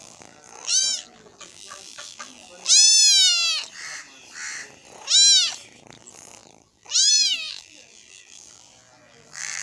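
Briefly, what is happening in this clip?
Kitten meowing repeatedly.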